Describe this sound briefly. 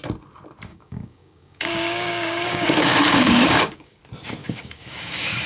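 A few plastic clicks and knocks.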